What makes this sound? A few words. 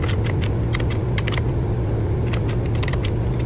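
ratchet wrench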